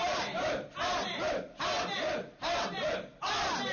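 A woman praying aloud, loud and fervent, in quick runs of short shouted syllables with a short break for breath about every second.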